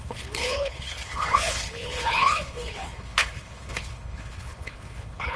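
A young child's high-pitched voice calling out in several drawn-out, wavering cries, with one sharp knock about three seconds in.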